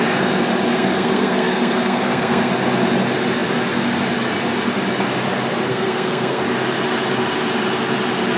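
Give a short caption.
Steady machine and air-handling hum of a semiconductor fab: an even rush of moving air with several steady hum tones layered in, unchanging apart from small shifts in level.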